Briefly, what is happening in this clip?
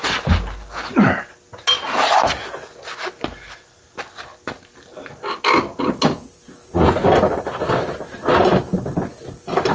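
Irregular knocks, clicks and clatter of hand tools and car body parts being handled around a car's front wheel well.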